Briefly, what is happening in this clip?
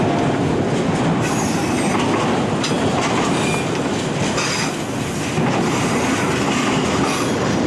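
Freight train of enclosed autorack cars rolling past close by: a steady rumble of steel wheels on rail, broken by occasional clicks and short high-pitched wheel squeals.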